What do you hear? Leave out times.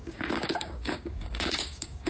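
Pink slime being stretched and squeezed by hand, giving a run of irregular crackles and clicks.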